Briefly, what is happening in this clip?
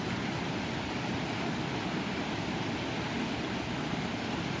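Whitewater of a rocky stream pouring over boulders and logs: a loud, steady rush of water with no break.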